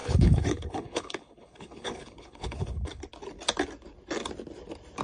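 Stiff cardboard scraping and rustling as fingers pry at and pull open a small box door of a cardboard advent calendar, with scattered scratchy clicks and a couple of dull bumps about half a second and two and a half seconds in.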